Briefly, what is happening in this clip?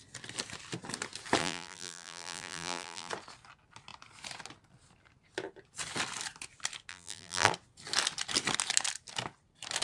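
Foil and plastic toy packaging being crinkled and torn open by hand, in repeated spells with short pauses.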